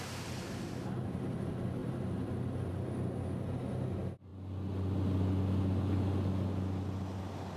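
Waterfall rushing for about the first second, then the engine and propeller of a small single-engine plane running steadily with a low hum, heard from inside the cabin. The sound cuts out sharply for an instant about four seconds in and resumes louder.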